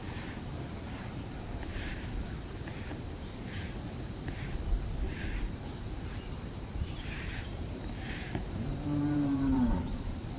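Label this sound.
insects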